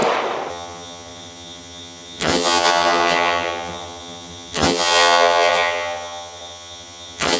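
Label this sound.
pistol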